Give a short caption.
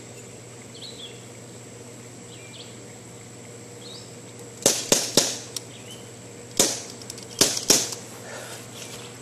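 A CO2 pellet pistol being fired at a glass-backed phone, about two dozen sharp cracks.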